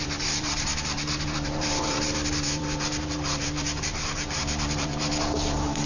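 Kleenex tissue rubbed over graphite shading on drawing paper to blend it: faint, quick, dry scuffing strokes.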